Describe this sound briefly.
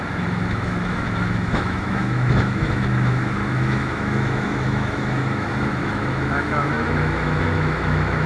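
Jet boat engine running hard under way, its note stepping up and down several times as the throttle changes, over the rush of water and wind.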